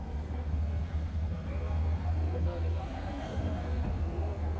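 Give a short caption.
A convoy of motorcycles passing, their engines a steady low rumble, with people talking over it.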